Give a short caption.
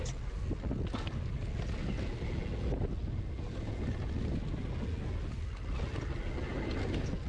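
Wind buffeting the microphone over the rumble of a downhill mountain bike's tyres on a dirt trail, with frequent knocks and rattles from the bike over bumps.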